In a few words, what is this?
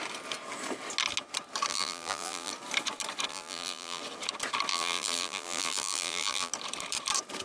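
wood handling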